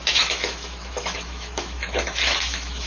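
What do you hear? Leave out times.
Plastic parcel mailer and bubble wrap being torn open and crinkled by hand.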